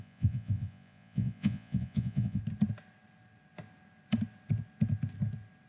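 Typing on a computer keyboard: quick runs of keystrokes broken by short pauses, with a longer pause a little after the middle.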